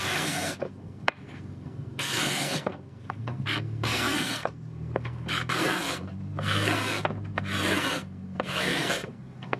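A hand-held steel scraper drawn over a wooden tabletop, scraping the old finish off in about eight short scratchy strokes, roughly one a second, with brief pauses between them.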